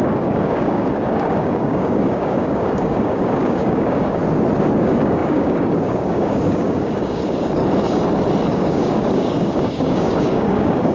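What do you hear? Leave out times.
Motorboat engine running at speed over choppy water, heard as a steady drone under a heavy rush of wind on the microphone.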